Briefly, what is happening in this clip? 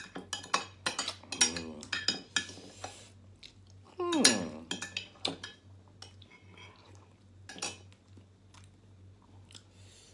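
A metal spoon and fork clink and scrape against a foil tray and a glass dish while someone eats and chews.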